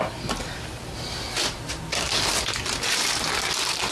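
Clear plastic zip-lock bag crinkling as it is handled, starting about two seconds in after a quiet start, with a single short tap a little before.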